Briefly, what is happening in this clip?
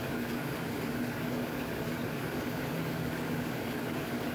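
Ring spinning frames running in a spinning mill hall: a steady, unbroken machine whir and hum with a constant mid-pitched drone and a thin high whine over it.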